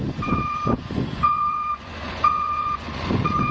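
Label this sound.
backup alarm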